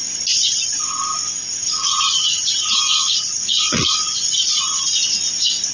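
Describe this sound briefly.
Outdoor ambience with a steady high chirring of insects.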